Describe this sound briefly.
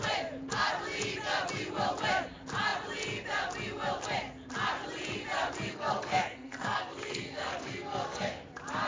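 A crowd of protesters chanting a slogan in unison.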